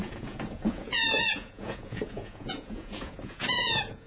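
Rubber squeaky toy tyre squeaked twice, each a high wavering squeak about half a second long, about a second in and again near the end, with scuffling of a puppy's paws on carpet between.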